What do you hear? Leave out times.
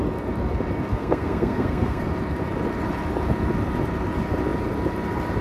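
A motor vehicle's engine running steadily while moving, with wind noise on the microphone.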